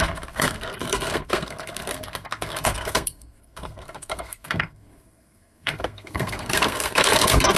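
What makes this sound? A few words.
plastic packaging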